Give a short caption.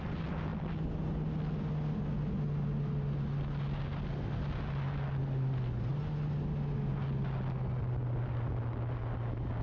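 Open-wheel single-seater race car's engine heard from the onboard camera at speed, its pitch climbing and falling with throttle and gear changes through the corners, over a steady rush of wind and road noise.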